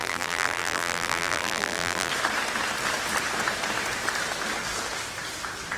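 Audience applauding, starting at once and thinning out near the end.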